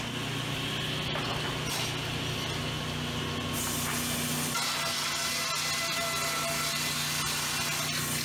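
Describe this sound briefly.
Sawmill saws running with a steady motor hum.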